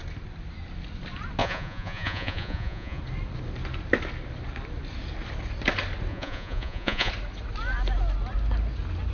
Lohmühlenplatz, Skater
Sat., 30.08.2008, 17:15
children, parents, kids skating
Berlin, 30 August 2008, 17:15